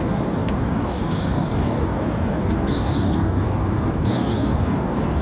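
Open-air street ambience: a steady low rumble with a small bird's short, high chirps in three quick clusters, about a second and a half apart.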